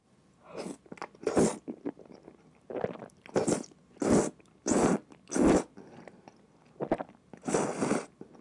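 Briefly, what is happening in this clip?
Close-miked eating of thick curry udon.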